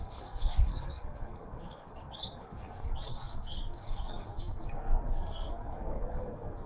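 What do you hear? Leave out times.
Several wild birds chirping and calling, many short high calls overlapping throughout, over a low rumble.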